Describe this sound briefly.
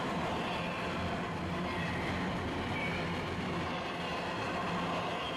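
Intermodal freight train cars, trailer flatcars and double-stack container well cars, rolling past: a loud, steady rumble and clatter of steel wheels on the rails.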